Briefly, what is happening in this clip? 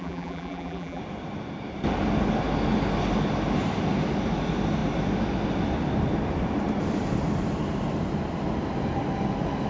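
Stockholm Metro C6 subway car running, heard from inside the passenger cabin.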